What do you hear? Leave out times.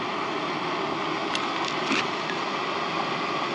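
Steady hiss of rice cooking in a pot on a portable butane camp stove.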